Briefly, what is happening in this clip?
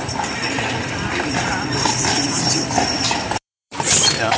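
Horse's hooves clip-clopping at a walk, under faint voices.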